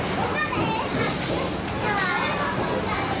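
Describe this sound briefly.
Young children's voices calling out and chattering, with the general noise of children playing.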